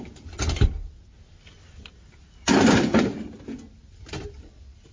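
Junk being handled and tossed in the back of a station wagon: a knock about a second in, then a loud crash and clatter a little under three seconds in, and a smaller knock shortly after.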